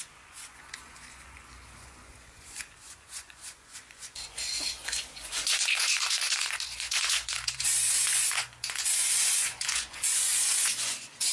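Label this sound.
spray can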